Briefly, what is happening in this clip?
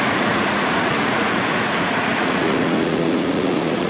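Ocean surf washing onto a sandy beach.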